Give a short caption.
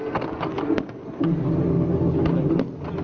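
Fireworks going off: a quick, irregular run of sharp bangs and crackles from bursting shells and strobing stars.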